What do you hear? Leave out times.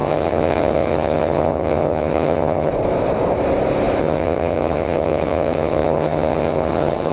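Honda CB750 cafe racer's inline-four engine running steadily at road speed, with wind rushing over the microphone.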